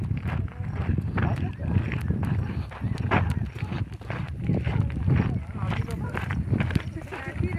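Footsteps of people walking on a dirt path, irregular and uneven, over a heavy low rumble and indistinct voices.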